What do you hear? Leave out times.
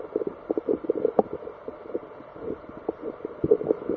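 Muffled underwater sound picked up by a submerged waterproof camera: many irregular knocks and clicks over a dull wash of moving water, changing abruptly a few times.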